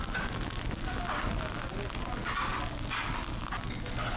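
Fish grilling over a briquette fire, sizzling steadily with scattered sharp crackles.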